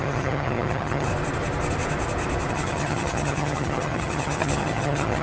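Coloured pencil hatching on mixed-media paper: quick, even back-and-forth strokes, several a second, faint. It stops shortly before the end.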